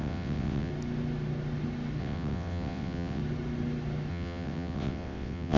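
A steady machine hum with a low, even tone and a fainter pulsing tone above it, which cuts off about four and a half seconds in. Just after, a single sharp knock.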